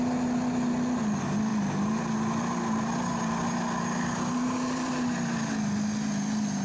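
Chevrolet Silverado's Duramax diesel V8 running at full throttle under heavy load as the pickup drags a pulling sled, its steady engine note dipping briefly twice, with a high turbocharger whistle above it.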